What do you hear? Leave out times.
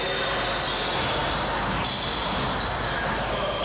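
Game sound of a basketball match in a sports hall: a ball being dribbled on the wooden court amid the voices of players and spectators.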